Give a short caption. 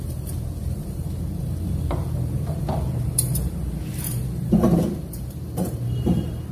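Scattered clicks and metal clinks of tongs against a wire roasting grate as charring tomatoes are turned over a gas flame.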